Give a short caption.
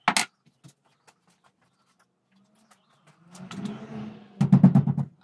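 Small hand knife cutting and scraping at a cherry-wood dagger handle held in a bench vise: irregular short scrapes, clicks and knocks.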